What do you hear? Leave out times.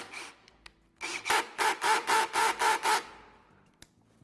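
Worx 20V cordless drill/driver driving long wood screws into a wooden table leg.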